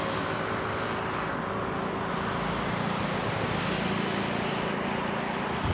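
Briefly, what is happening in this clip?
Steady road traffic noise with vehicles passing, heard from a moving bicycle.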